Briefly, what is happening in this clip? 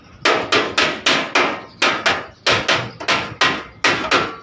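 Hammer beating a truck cab's sheet-metal body panel during dent repair.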